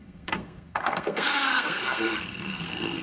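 A cordless drill driving a screw into the fridge's sheet-metal rear cover panel. A few brief clicks come first, then the drill runs steadily for about two and a half seconds and stops.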